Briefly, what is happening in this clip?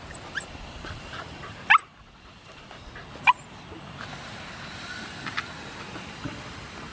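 Dogs giving short, sharp yips over a steady background hiss.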